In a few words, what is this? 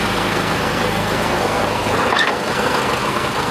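jeep engine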